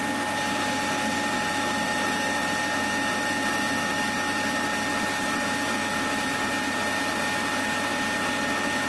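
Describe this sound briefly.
Tefal ActiFry hot-air fryer running, its fan and paddle motor giving a steady whir with a constant high whine.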